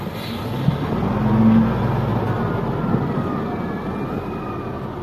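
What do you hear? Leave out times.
XGMA wheel loader's diesel engine running and revving as it works.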